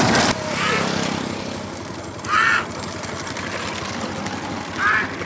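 Loud rushing noise of a bullock-cart race passing close, cut off abruptly about half a second in. Then a quieter steady background hum with three short high calls: about a second in, a louder one near the middle, and one near the end.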